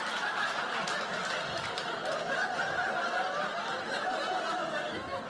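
Theatre audience laughing together at a stand-up comedy punchline, a sustained crowd laugh that cuts off abruptly near the end.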